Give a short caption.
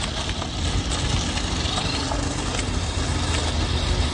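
A 1:16-scale toy RC stunt car driving on concrete: its small battery-powered electric motors whirring and its plastic wheels rolling and scraping over the ground, with a few scattered clicks and rattles.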